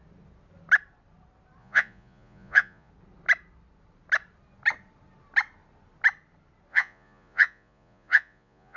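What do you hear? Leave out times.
Red junglefowl hen calls played as a hunting lure.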